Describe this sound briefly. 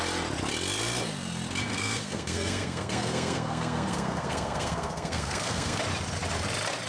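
ATV (quad bike) engines running.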